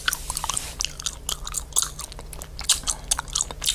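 Sheets of paper being handled close to a table microphone: irregular soft crackles and clicks over a low steady room hum.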